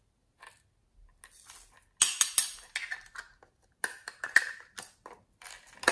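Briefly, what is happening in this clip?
Small plastic beads, sprinkles and glitter being shaken out of little jars and a plastic scoop into a plastic bowl of clear slime.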